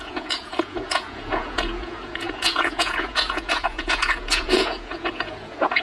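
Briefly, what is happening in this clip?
Close-up eating sounds of someone chewing spicy chicken wings with rice: many small, irregular wet clicks and smacks of the mouth, with now and then wooden chopsticks knocking against the bowl.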